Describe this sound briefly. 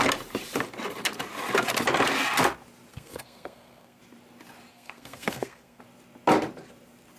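Cardboard box and plastic bag being handled and opened.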